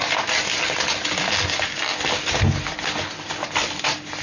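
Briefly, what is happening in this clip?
Paper wrapping crinkling and rustling as it is pulled open by hand, with irregular crackles throughout and a couple of dull knocks against the counter.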